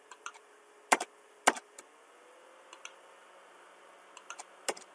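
Scattered sharp clicks of a computer mouse and keyboard while picking points for a line in AutoCAD, with two louder clicks about a second in and another near the end.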